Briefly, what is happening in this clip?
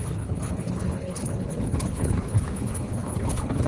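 Metal leash clips and collar hardware jingling on two huskies running on leash, with their quick footfalls, over a steady low rumble of wind and handling noise on a handheld microphone moving at a run.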